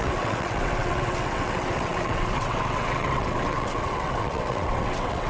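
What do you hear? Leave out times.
Suzuki V-Strom SX 250's single-cylinder engine running steadily as the motorcycle rides along a dirt track, with a few light knocks from the rough ground.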